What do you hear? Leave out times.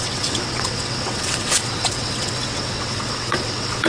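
Dishes and glassware being handled, with scattered clinks and knocks, and two short spells of liquid pouring.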